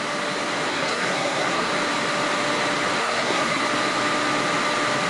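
Steady whooshing background noise with a few faint steady hum tones, growing slowly a little louder.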